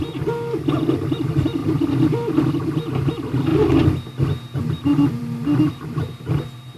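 FlashForge Creator 3D printer running a print: its stepper motors whine in short held tones that jump from pitch to pitch as the extruder head moves, over a steady low hum.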